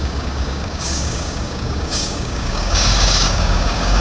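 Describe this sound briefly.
Heavily loaded Hino dump truck's diesel engine running low as it approaches.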